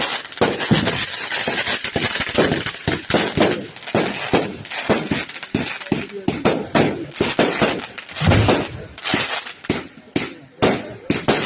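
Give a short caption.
Fireworks of a burning castillo tower: a hissing spray of sparks under rapid, irregular bangs and crackles from firecrackers and aerial shells bursting overhead.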